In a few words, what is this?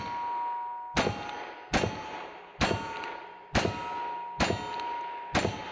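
gunshots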